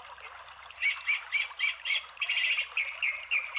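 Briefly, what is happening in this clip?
Orange-headed thrush singing in three loud bouts.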